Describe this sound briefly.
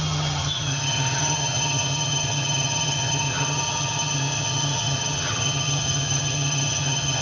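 Syil X7 CNC milling machine cutting the fixture plate under flood coolant: a steady spindle whine with coolant spray hiss.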